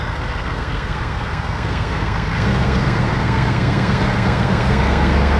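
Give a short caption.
HMMWV (Humvee) V8 diesel engine working under load as the truck drives off-road.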